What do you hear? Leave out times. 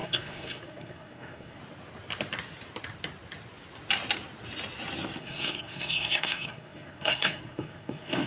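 Small plastic toys being handled: irregular clicks and taps of plastic on plastic and on the table.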